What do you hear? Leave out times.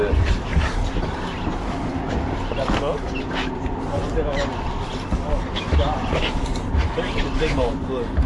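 Scattered voices on deck over a steady low hum from the boat's machinery, with low thumps on the microphone.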